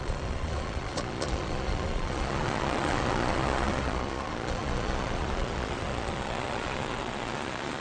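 Steady engine and road noise of a moving car heard from inside the cabin, swelling for a second or so around the middle.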